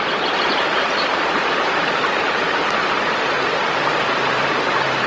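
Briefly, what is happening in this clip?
Steady rushing and burbling of a shallow, stony river flowing.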